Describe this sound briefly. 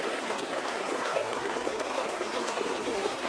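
Swimming-pool water splashing over a steady rush of running water.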